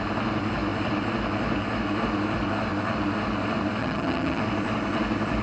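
Instant Pot Ace cooking blender running on its low blend setting, its blades churning a jar of hot soup. A steady motor sound that holds even throughout.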